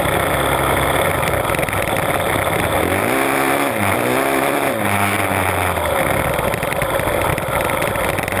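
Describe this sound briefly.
Honda CRF450R's single-cylinder four-stroke engine under way on a dirt trail, revs rising and falling repeatedly with the throttle and gear changes, heard from a camera on the front mudguard.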